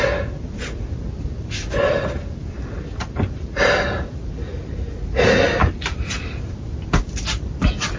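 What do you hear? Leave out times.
A man breathing hard and faint, catching his breath after exertion.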